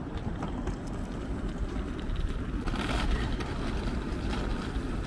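Steady low rumble of city street noise, with faint scattered clicks over it.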